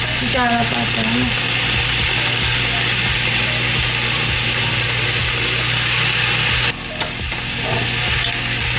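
Onion, pepper and cabbage sauce sizzling in a stainless steel pan, with stir-fried noodles in a wok beside it, stirred and scraped with wooden spatulas. A steady low hum runs underneath.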